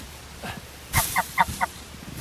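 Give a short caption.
Chickens calling.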